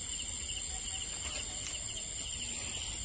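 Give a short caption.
Night chorus of crickets and other insects.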